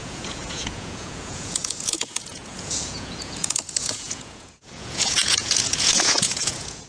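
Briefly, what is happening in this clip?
A heavy log dragged through forest-floor litter.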